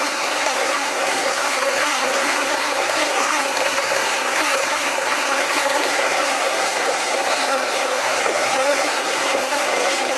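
Blendtec blender running steadily, churning a thick ice cream base of eggs, butter and oils, its motor pitch wavering slightly.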